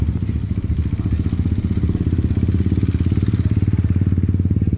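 Motorcycle engine running steadily at a low, even speed, a rapid low putter with no revving.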